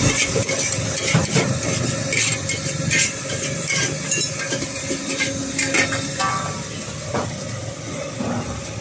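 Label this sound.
wok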